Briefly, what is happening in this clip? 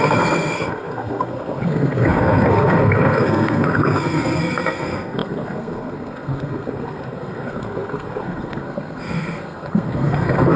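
A scuba diver breathing through a regulator underwater.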